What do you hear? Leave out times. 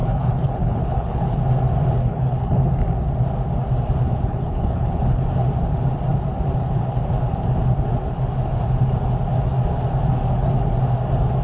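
Steady wind rush on the microphone of a moving bicycle during a road ride.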